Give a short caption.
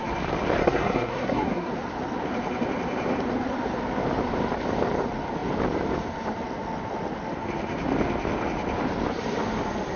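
Eahora Romeo 2 electric bike in motion: a faint hub-motor whine over steady tyre and road noise. This is the motor noise from the front and rear hub motors that the owner is concerned about.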